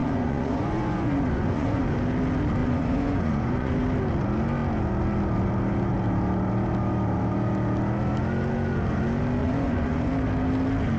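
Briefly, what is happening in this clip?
Dirt-track race cars running laps together, a pack of engines at full throttle whose pitch rises and falls over and over as the cars go down the straights and through the turns.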